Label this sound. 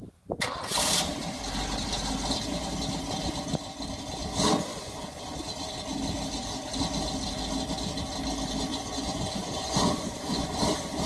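car engine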